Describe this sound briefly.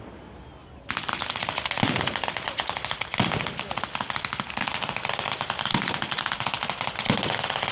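Ground fireworks barrage.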